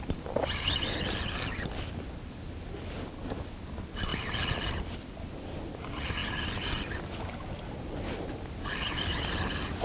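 A spinning reel being wound in short spells of about a second, a few times, as a hooked squid is brought in, with a few light clicks. Under it runs a faint, steady, high-pitched insect trill.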